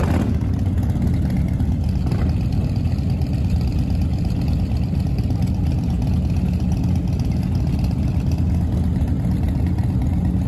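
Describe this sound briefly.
Several motorcycle engines idling together, loud and steady.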